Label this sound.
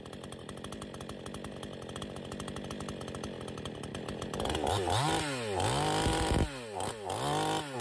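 chainsaw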